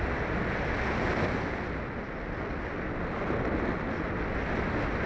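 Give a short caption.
Wind rushing over the microphone of a small keychain camera riding on a ParkZone Radian Pro RC glider in flight: a loud, steady rushing noise that swells and eases a little.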